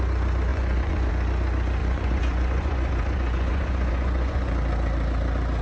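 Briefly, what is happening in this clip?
New Holland Ford 6610 tractor's diesel engine running steadily.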